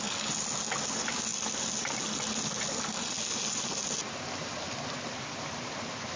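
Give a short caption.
Food sizzling on a hot cooking stone: a steady hiss with occasional sharp crackles.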